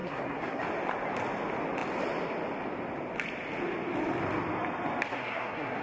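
Roller hockey in play: a steady rolling rumble of roller skates on the hall floor under a steady hall din, with several sharp clacks of sticks striking the hard ball.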